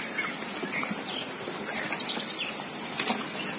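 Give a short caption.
Insects chirring in a steady, high, even drone.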